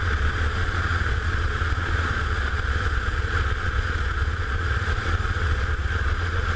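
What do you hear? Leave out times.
Steady hum and whine of a camera drone's motors and propellers, picked up by the camera riding on it, with a low rumble of wind and vibration; it holds level without change.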